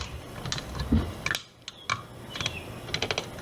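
Irregular sharp clicks and crackles, with one dull thump a little over half a second in, as the blade of a hand-pressed wood-strip cutter is forced down through a 10x2 walnut strip, a cut that needs quite a bit of pressure.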